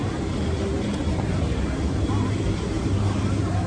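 Steady low outdoor rumble with faint voices of people in the background.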